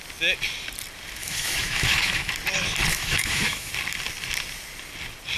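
Skis pushing through deep powder snow: a rushing swish that swells about one and a half seconds in, with a few sharp clicks.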